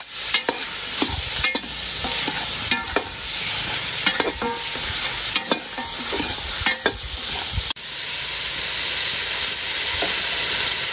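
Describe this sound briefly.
Chopped garlic sizzling in hot oil in an aluminium pot, with a metal utensil scraping and knocking against the pot as it is stirred.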